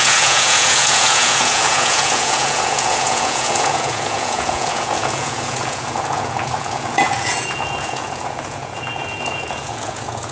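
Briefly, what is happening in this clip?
Egg batter with masala onions sizzling in oil on a hot tawa, loudest just after it is poured and fading slowly as the omelette sets.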